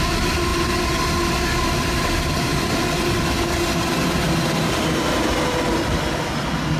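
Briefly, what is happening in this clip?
Pacific National TT-class diesel-hauled coal train passing: hopper wagons rolling by under a steady diesel locomotive drone.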